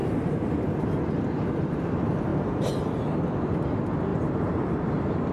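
Steady low rumble of an airliner's cabin noise in flight, with one brief hiss about two and a half seconds in.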